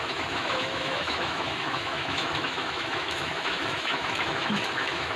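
A low, steady hiss with a few faint ticks.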